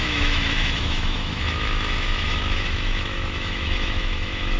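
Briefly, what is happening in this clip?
Dirt bike engines running while riding over rough grassy ground.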